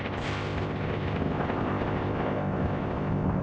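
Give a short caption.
Aircraft engine drone.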